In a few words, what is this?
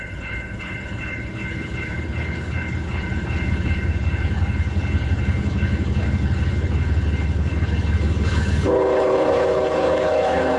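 train horn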